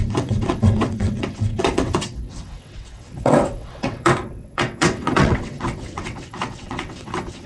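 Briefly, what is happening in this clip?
Screwdriver backing the motherboard screws out of a desktop PC's steel case: a run of light metal clicks and scrapes.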